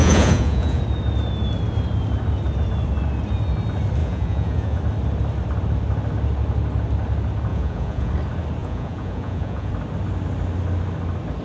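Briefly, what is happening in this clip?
City bus running, heard from inside the cabin.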